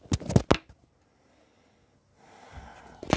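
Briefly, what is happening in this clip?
Handling noise.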